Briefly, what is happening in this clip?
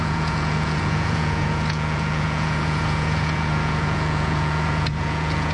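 Irus Deltrak 2.5 tracked slope mower running steadily under load, its engine holding one constant pitch while the front flail mulcher shreds tall grass, with scattered light ticks.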